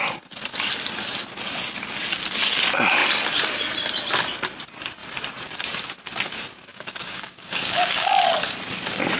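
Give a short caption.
Leaves and branches rustling and brushing as someone pushes through dense brush on foot, in uneven bursts with short pauses.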